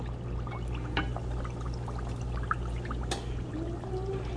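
Hot oil in a deep fryer sizzling with many small scattered crackles and pops as breaded chicken cutlets fry, over a low steady hum.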